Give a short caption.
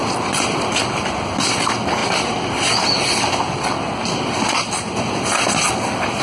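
Foam-padded practice spears knocking and clacking against each other in irregular strikes during sparring.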